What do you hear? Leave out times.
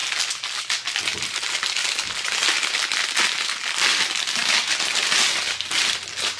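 Plastic packaging crinkling and crackling continuously as bags of diamond painting drills are handled.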